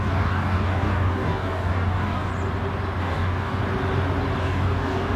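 Steady low hum with an even background noise, without change, and a few faint short high chirps over it.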